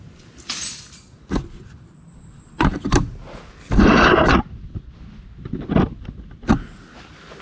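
Handling noise: scattered knocks and clicks and one brief rustle about three and a half seconds in, as the camera is positioned by hand and tools are shifted on a concrete floor.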